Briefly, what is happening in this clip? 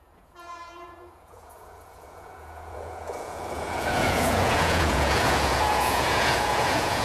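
Chennai Rajdhani Express overtaking on the adjacent track.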